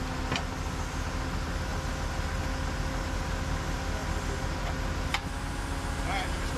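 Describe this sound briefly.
A vehicle engine running at a steady idle, a constant low drone with a few faint short squeaks over it.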